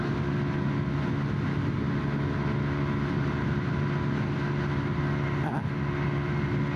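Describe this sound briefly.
Small CVT scooter engine running at steady high revs, its pitch unchanging, with wind rushing over the microphone. The scooter is held flat out into a strong headwind and cannot get past about 80 km/h.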